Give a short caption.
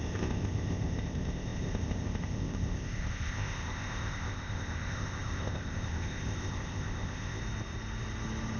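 Motorcycle engine running at road speed under heavy wind rush on the microphone.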